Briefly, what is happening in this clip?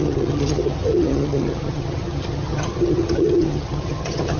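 Young domestic pigeons cooing.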